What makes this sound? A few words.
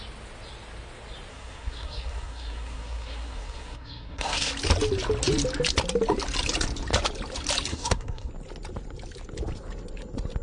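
stream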